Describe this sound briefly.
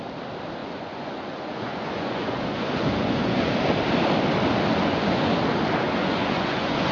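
Ocean surf and moving seawater.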